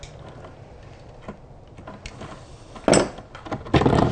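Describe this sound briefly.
Steel sash-weight chain clinking and rattling as it is handled in the window frame, with several sharper knocks against the wood.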